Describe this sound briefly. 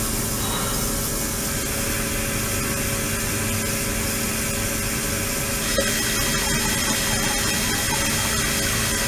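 Flowing-water ultrasonic cleaning rig: water running into a tank under a steady machine whine made of several held tones.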